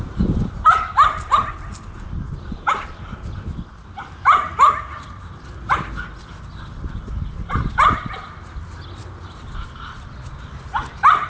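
A dog yipping: short, sharp barks, singly or two or three in quick succession, every second or two.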